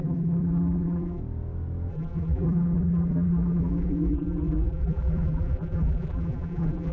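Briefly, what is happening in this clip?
Dodge Charger R/T's V8 engine idling.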